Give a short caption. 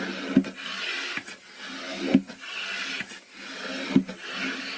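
Hand-operated air pump worked in a steady rhythm of strokes, each a rasping rush of air, inflating a balloon.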